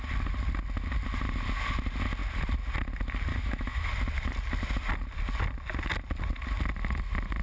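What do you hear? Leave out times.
A 2001 Subaru Impreza 2.5RS's flat-four engine running hard as the car is driven fast over a dirt rallycross course, heard through heavy wind buffeting on an outside-mounted camera.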